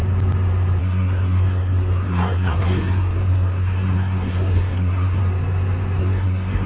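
Tractor engine running steadily under load, heard from inside the cab, as it pulls a Horsch disc harrow through stubble at about 14 km/h. A brief higher sound rises over the drone about two and a half seconds in.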